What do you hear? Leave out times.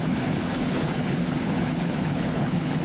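Fire engine's powered overhead ladder rack running as it lowers the ladders from the roof down to the side of the truck: a steady, loud mechanical hum that holds one pitch throughout.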